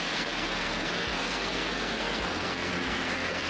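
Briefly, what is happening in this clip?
Steady rushing and splashing of river water against a four-wheel drive as it wades through a shallow river crossing, with a low hum underneath.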